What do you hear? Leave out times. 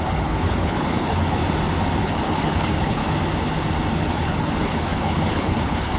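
Steady low engine rumble and street traffic.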